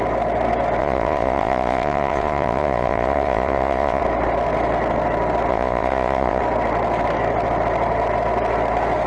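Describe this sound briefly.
Riding lawn tractor's engine running steadily as the tractor is driven slowly between headstones, a constant loud drone with no change in pitch.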